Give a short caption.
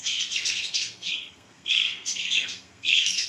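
A small group of pet finches chirping and calling in short, high notes.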